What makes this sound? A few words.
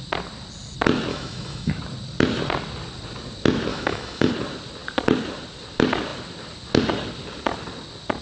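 firework battery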